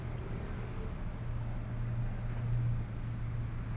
Jinzhou St., Zhongshan Dist. - Soundwalk
Walk from the MRT station to start, Walking on the street, Various shops voices, Traffic Sound, Binaural recordings, Zoom H4n+ Soundman OKM II
Taipei City, Taiwan